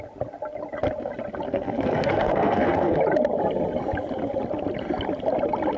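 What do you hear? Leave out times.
Scuba diver breathing underwater through a regulator.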